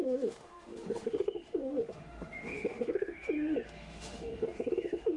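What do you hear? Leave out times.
Geese honking in a dense run of repeated calls.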